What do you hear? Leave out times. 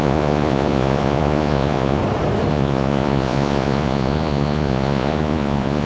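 Small monorail car running up its rail, a steady rushing noise with a low hum that comes and goes, slowly getting quieter as it moves away.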